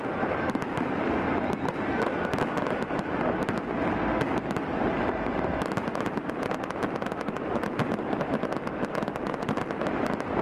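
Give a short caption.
Aerial fireworks going off in a dense, unbroken barrage of crackles and bangs.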